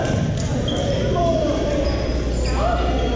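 Badminton play in a large, echoing gym: racket hits and footfalls on the wooden court, with short high squeaks of shoes, over a steady din of voices from the surrounding courts.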